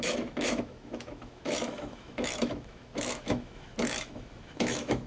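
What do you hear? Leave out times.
Socket ratchet wrench being worked back and forth to tighten the winch mount bolts, its pawl rasping on each backstroke: about a dozen short, uneven strokes.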